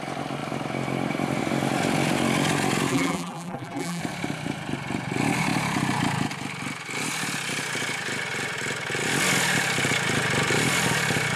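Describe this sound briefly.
Hercules Wankel motorcycle's air-cooled single-rotor engine running as the bike is ridden, its pitch rising and falling with the throttle.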